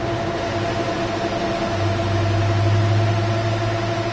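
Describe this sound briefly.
Four Delta AFB1212SH 120 mm fans running at full speed (up to 3400 rpm) on a radiator: a steady rush of air with a steady whine of tones on top, quite noisy.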